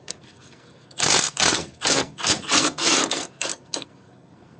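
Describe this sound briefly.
Impact gun hammering in several short, loud bursts as it undoes a thermostat housing bolt, with a few light clicks before.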